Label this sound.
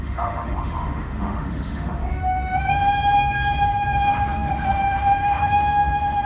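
train whistle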